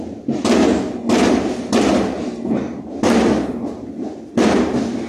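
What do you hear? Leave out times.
School marching band's drums and crash cymbals striking a slow marching beat: about seven heavy strokes, each ringing out before the next.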